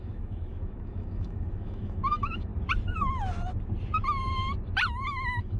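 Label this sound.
dog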